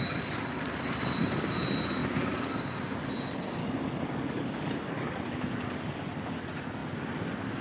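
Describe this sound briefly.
Steady road traffic noise from vehicles passing on a city street.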